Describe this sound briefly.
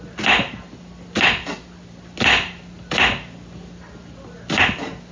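Kitchen knife slicing a peeled onion on a wooden cutting board: about twenty sharp knocks as the blade strikes the board, in uneven runs with short pauses between. A faint steady low hum sits under it.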